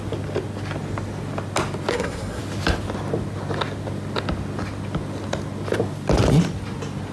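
Handling sounds while a USB cable is swapped: scattered light clicks and knocks over a faint steady low hum, with a louder brushing bump near the end.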